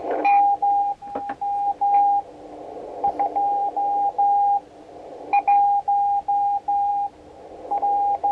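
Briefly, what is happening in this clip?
Morse code (CW) received on a Tecsun PL-330 shortwave receiver.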